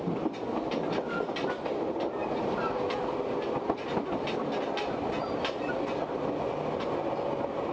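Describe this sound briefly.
Interior running sound of an Izuhakone Railway 1300 series electric train under way: steady rumble of the wheels on the rails with frequent sharp clacks and rattles, over strongly running air-conditioning.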